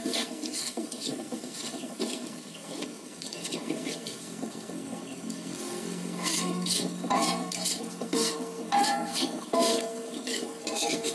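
Metal spoon stirring soup in a square pan, clinking and scraping against the pan with short ringing knocks, most of them in the second half. Under it the broth bubbles at the boil with a steady hiss.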